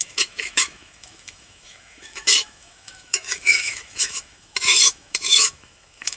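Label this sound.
spoon stirring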